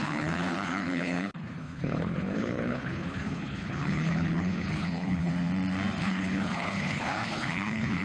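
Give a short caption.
Several MX2 motocross bikes racing past, their engines revving up and down through the corners and gear changes.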